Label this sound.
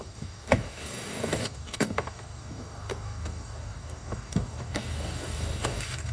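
bolts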